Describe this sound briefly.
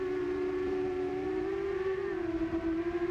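Quadcopter's electric motors and propellers whining, heard from the drone's onboard camera. It is a steady, loud whine that wavers gently up and down in pitch as the throttle changes.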